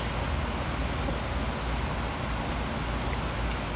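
Outdoor backyard ambience: a steady low hum and hiss, with a faint high-pitched chirping repeating evenly about three times a second.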